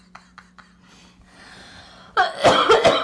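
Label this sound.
cough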